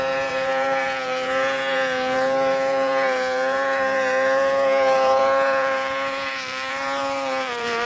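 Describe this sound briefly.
Snowmobile engine running hard.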